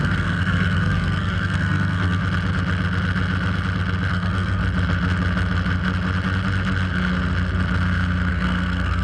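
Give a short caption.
Quadcopter drone's electric motors and propellers whining steadily, heard from the camera mounted on the drone.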